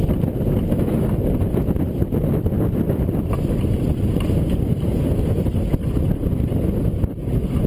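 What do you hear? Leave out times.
Strong wind buffeting the microphone of a camera aboard a sailboat sailing hard, a steady, heavy rumble with no break, and water washing along the hull beneath it.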